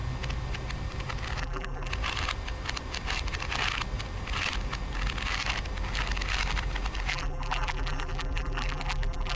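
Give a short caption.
Rubik's Cube layers being turned quickly by hand.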